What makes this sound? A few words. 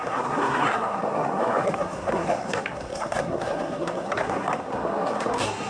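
skateboard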